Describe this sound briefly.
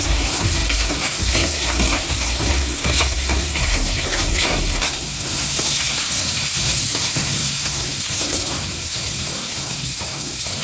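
Sliced onion and chopped garlic frying in hot oil in a non-stick pan: a steady sizzle with small crackles throughout.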